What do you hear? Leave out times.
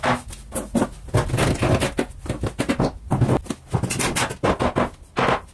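Irregular knocks, thuds and cracks of hand tools working on wooden battens as they are pried off a plank wall, with a few longer stretches of wood scraping and creaking.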